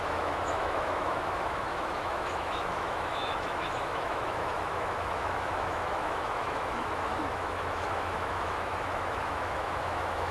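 Steady outdoor background noise: a low rumble with a hiss above it, even throughout, and a few faint short high chirps about three to four seconds in.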